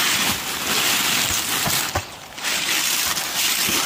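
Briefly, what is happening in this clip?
Irregular rustling and crinkling from something being handled close by.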